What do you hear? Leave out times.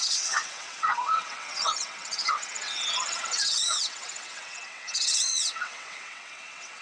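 Wood duck calls.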